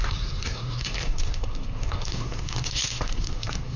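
A wooden fork digging and scraping through loaded fries in a foil-lined tray, with the foil crinkling in scattered small crackles and a louder crinkle about three seconds in.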